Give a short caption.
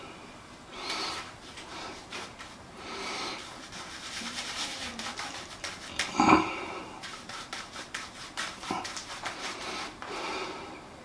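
Silvertip badger shaving brush working soap lather on stubbled facial skin in soft, intermittent swishes.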